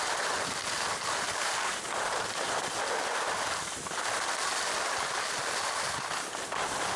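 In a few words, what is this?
skis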